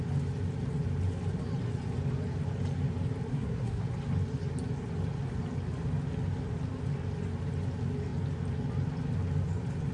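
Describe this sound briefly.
A commercial deep fryer: hot oil bubbling and frying vigorously around chicken pieces, over a steady low rumble.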